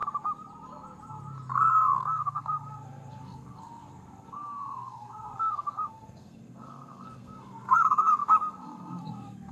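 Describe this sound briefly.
Zebra dove (perkutut) cooing in repeated rolling phrases.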